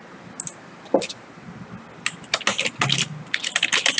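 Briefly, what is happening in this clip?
Computer keyboard typing.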